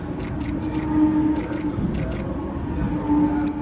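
Handling noise: several short, light clicks and scuffs while a camera is carried and repositioned, over a steady background hum.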